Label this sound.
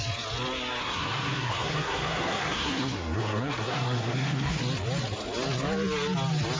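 string trimmer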